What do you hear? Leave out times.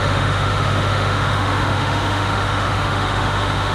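Steady low drone of a Hatteras motor yacht's marine diesel running, heard from inside the hull.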